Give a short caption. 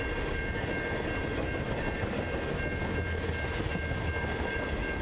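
Freight cars of a long mixed freight train rolling past close by: a steady rumble of steel wheels on the rails, with a steady high tone running through it.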